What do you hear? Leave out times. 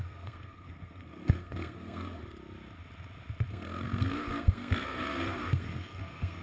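Dirt bike engine revving up and down over and over as the throttle is worked along the trail, heard from a helmet-mounted camera. Many short knocks and rattles from the bike over bumps, with a constant rushing hiss.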